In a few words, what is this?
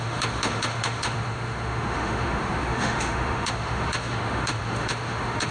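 clicks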